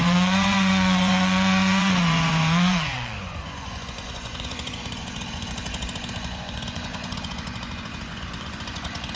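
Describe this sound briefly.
Chainsaw running at full throttle as it bucks a felled pine log.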